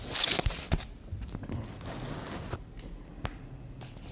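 A brief rustling noise close to the microphone, lasting under a second, with two light clicks in it, then a single sharp click about three and a half seconds in.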